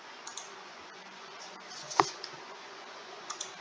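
A few sharp computer mouse clicks over faint hiss, the loudest about two seconds in.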